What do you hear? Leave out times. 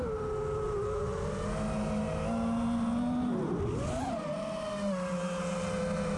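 FPV quadcopter's brushless motors and propellers whining, heard from the onboard camera, the pitch rising and falling with the throttle during a slow flight.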